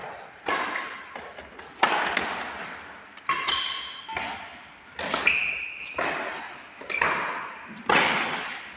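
Badminton rally: rackets strike the shuttlecock about eight times, roughly once every second or so, each hit a sharp crack that rings out in a large hall.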